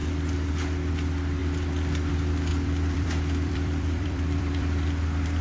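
Concrete mixer truck's diesel engine running steadily while concrete pours down its chute, with light scattered ticks over it.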